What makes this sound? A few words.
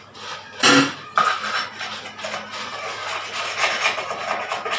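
aquarium glass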